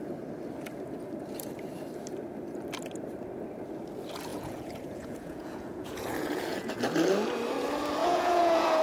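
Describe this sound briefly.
Brushless electric motor of a radio-controlled speedboat running on a 4S LiPo battery.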